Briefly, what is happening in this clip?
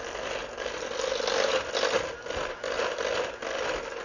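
Five-speed electric hand mixer running steadily, its beaters churning thick pound cake batter and sour cream in a stainless steel bowl, with a frequent clatter and scrape of the beaters against the metal bowl.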